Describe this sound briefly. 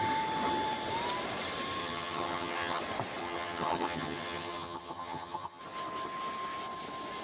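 MOOSOO K17 cordless stick vacuum running with a steady high motor whine and rushing air as its hose nozzle sucks dog fur out of car floor carpet, with small knocks of the nozzle against the carpet and trim.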